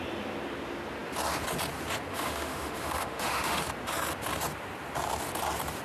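Pen or pencil scratching on paper in short, irregular strokes, starting about a second in, as words are written. A low steady hum runs underneath.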